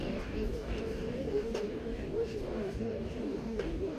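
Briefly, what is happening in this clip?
Spectators and players talking at once around a baseball field: an unbroken babble of indistinct voices.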